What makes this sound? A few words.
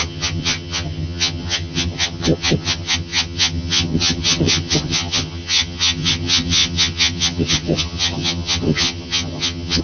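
knife scraping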